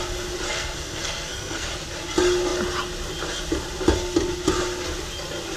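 A metal ladle stirs and scrapes medium-browned onions sizzling in oil in a large stainless-steel pot. The ladle knocks against the pot a couple of times, and there are brief ringing metal scrapes in the middle.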